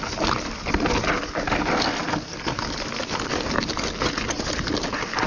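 Mountain bike riding over a rocky, dusty trail: tyres crunching on loose stone, with the bike rattling and knocking many times.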